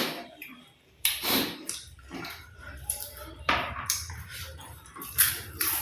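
Close-up mouth sounds of people eating katla fish head with their fingers: irregular wet smacks, sucks and slurps, a few every second or so.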